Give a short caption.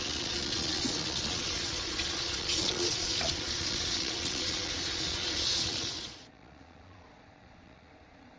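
Kitchen faucet running a steady stream onto a resin 3D print and its build plate held under it in a stainless steel sink, water splashing into the basin.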